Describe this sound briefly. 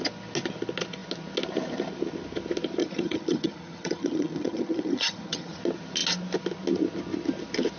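Small repair tools and parts clicking, tapping and scraping on an opened phone's frame and the work mat in irregular sharp ticks, denser in places.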